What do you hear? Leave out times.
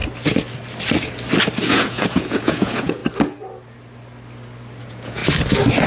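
Rapid scratching, rustling and knocking on a cardboard box with a cat inside. It comes in two long spells.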